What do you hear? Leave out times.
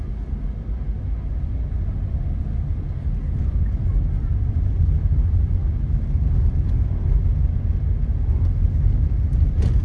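Steady low rumble of a car driving on a highway.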